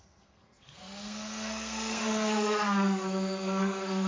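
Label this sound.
orbital sander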